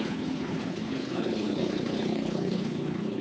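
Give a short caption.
A motor vehicle's engine running close by in street traffic, steady, with its pitch drifting up and down.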